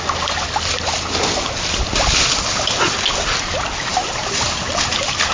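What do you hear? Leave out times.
A red heeler puppy digging and nosing in loose sand: a string of short scratches and scuffs.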